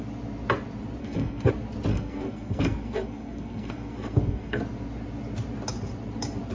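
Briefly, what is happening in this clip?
Kitchen knife chopping peppers on a wooden cutting board: irregular sharp knocks of the blade hitting the board, some louder than others, over a steady low hum.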